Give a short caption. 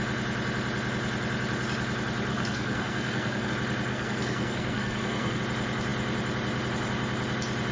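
Thread-whirling head on a CNC lathe running steadily as it mills the thread of a motor worm shaft: a constant machine hum with a thin high whine and a few faint ticks.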